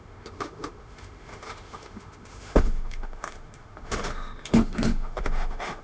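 Objects being handled on a table: faint clicks at first, then a sharp knock about two and a half seconds in, followed by a run of irregular clicks and knocks.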